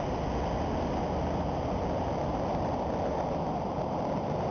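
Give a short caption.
A Chicago CTA Red Line rapid transit train passing at speed on the express track, a loud, steady noise of wheels on rails with no speech.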